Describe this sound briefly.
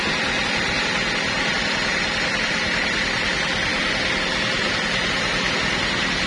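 Vertical band sawmill running, its blade sawing through teak in a steady, even noise.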